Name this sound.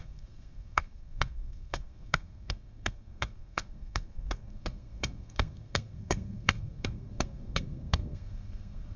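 knife whittling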